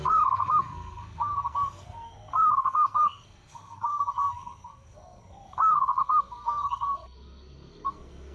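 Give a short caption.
Zebra doves (perkutut) cooing.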